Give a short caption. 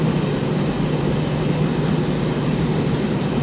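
Steady cabin noise inside an Airbus A320-232 taxiing, its IAE V2500 engines at idle: a constant low hum with a thin steady tone over it.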